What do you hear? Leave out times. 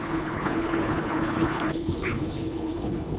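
Small birds chirping in short calls over a steady low hum.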